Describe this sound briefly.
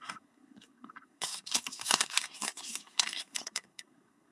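Trading cards and their pack wrapper being handled: a few faint clicks.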